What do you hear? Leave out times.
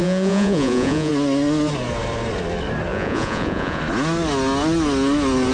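Yamaha YZ250 two-stroke single-cylinder engine (a 2001 motor) revving hard as the dirt bike is ridden. The pitch climbs and drops again and again with throttle and gear changes, with several sharp upward sweeps.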